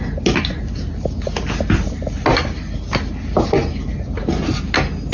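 Rolling pin working a ball of dough on a floured stone countertop: irregular light knocks and taps, about a dozen, with soft rubbing between them.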